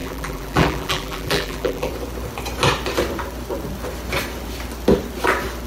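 Scattered sharp clicks of plastic as a nail is pushed by thumb through a plastic jug lid, about seven at uneven intervals.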